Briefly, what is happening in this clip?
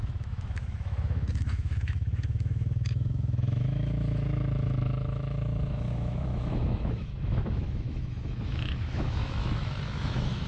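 ATV (quad bike) engines running under way, the revs rising and falling several times.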